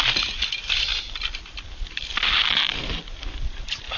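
Irregular rustling and crunching from an ice angler shifting in snow and heavy winter clothing while jigging over a hole in the ice, over a low rumble of wind on the microphone.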